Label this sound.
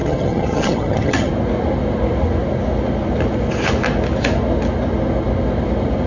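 clicks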